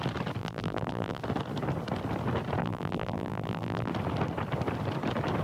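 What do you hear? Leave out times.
Wind buffeting the microphone on a motorboat running at speed, over the boat's engine and rushing water, with constant rapid gusts.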